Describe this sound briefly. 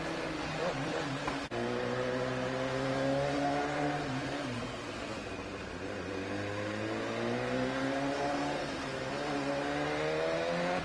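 BMW S1000RR's 1000 cc inline-four on its stock, not-yet-loud exhaust.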